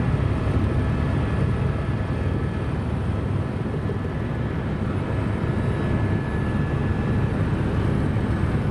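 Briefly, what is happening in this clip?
Helicopter in flight heard from inside the cabin: a loud, steady drone of rotor and engine, with thin steady tones above it.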